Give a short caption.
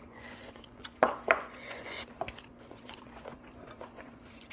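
People eating at a table: chewing and crunching mouthfuls.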